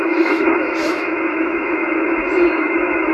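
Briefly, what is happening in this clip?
Ham radio receiver hissing through its speaker with band noise (static), the sound held to a narrow voice passband, with a steady low tone underneath.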